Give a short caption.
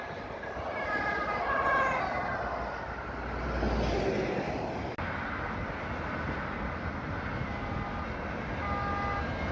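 Motorway traffic.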